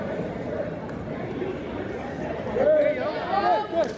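Spectators in a gym chattering, then several voices shouting loudly for about a second near the end, reacting to a takedown attempt on the mat.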